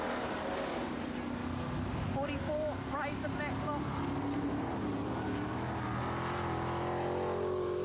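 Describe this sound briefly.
Speedway saloon race cars lapping a dirt oval, their engines running loud and revving up and down as they go through the turns and pass by, with two short dips in level.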